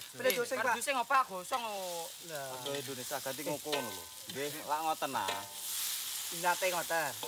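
Food sizzling in a metal wok as it is stirred and scraped with a metal spatula. Over it, a louder pitched sound like a voice glides up and down in repeated phrases for most of the time.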